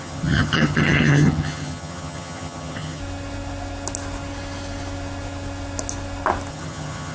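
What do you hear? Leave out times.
Computer mouse clicking a few times, single and in pairs, as polyline points are picked, over a steady low electrical hum.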